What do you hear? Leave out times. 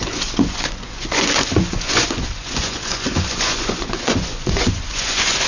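A cardboard box being slid around and its lid opened by hand: irregular scrapes, taps and rustling with tearing-like crinkles.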